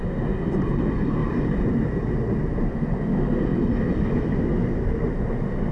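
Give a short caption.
Amtrak passenger train departing behind AEM-7 electric locomotives, rolling past close by with a steady heavy rumble and sharp wheel clicks here and there.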